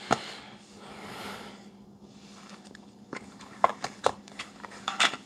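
Handling of a Baofeng UV-5R handheld radio and its plastic desktop charging cradle: soft rustling of the cable and cradle, then a quick series of sharp plastic clicks and knocks in the second half as the radio is seated in the charger.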